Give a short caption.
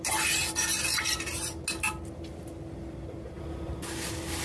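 A metal spoon stirring and scraping in a stainless steel pot of vinegar-and-water pickling brine, in two spells with a few clinks against the pot.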